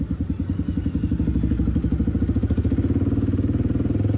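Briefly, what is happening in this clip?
Kawasaki D-Tracker 250's single-cylinder four-stroke engine running at low road speed, with small changes of throttle.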